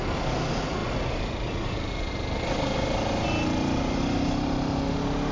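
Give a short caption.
Kawasaki Ninja 650's parallel-twin engine running under way, its pitch gliding up and down with the throttle, over a steady rush of noise.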